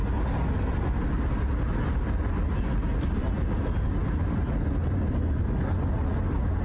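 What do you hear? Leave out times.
Loud wind and road noise of a car driving at speed, the wind buffeting the microphone in a steady low rumble.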